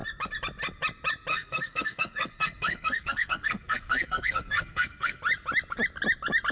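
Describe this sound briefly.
Pair of white-tailed eagles calling together in a long, very loud series of repeated high notes.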